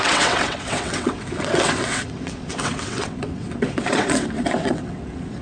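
Clear plastic bag crinkling as a bagged ration pack is handled and set down into a cardboard box, then a few light knocks and taps around three and a half to four and a half seconds in.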